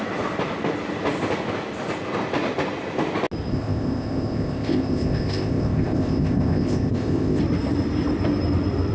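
Indian Railways passenger train with blue coaches passing at speed, the wheels clattering over the track. About three and a half seconds in it cuts to a train rumbling round a curve, with a steady high-pitched wheel squeal.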